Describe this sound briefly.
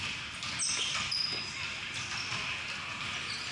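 A volleyball bouncing on the court floor as a player readies to serve, with several short, high-pitched squeaks of sneakers on the sport court.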